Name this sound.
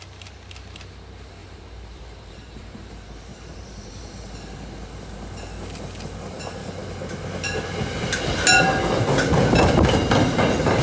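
passenger train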